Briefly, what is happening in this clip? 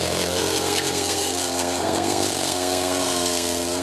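Tabata backpack brush cutter engine running hard as its spinning head is pressed to the ground and swept through short grass, the engine pitch rising and falling with throttle and load.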